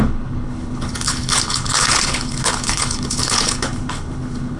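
The wrapper of an Upper Deck hockey card pack being torn open and crinkled, in a run of irregular crackling bursts from about a second in until near the end.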